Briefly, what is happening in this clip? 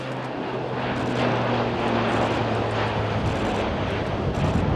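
Lockheed C-130J Super Hercules flying past.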